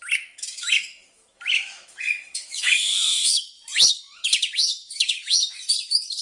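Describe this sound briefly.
Asian pied starling singing a fast, near-continuous stream of chirps, whistles and harsh squawky notes.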